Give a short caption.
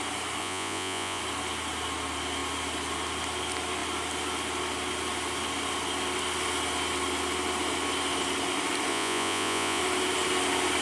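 Hino 500 truck's diesel engine labouring up a wet, slippery hill at steady revs, its note holding level and growing louder as the truck nears.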